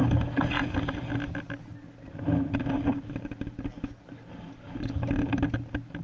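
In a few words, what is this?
rustling grass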